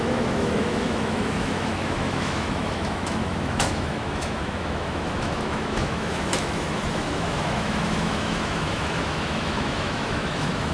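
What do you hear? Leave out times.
Steady road traffic noise, a continuous rumble of passing vehicles, with a few sharp clicks.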